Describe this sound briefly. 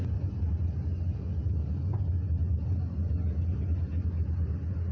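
Intercity bus driving along the road, heard from inside the cab: a steady low engine-and-road rumble.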